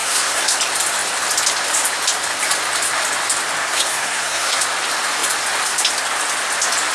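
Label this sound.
rain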